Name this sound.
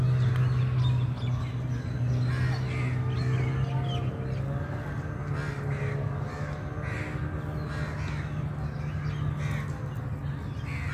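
bird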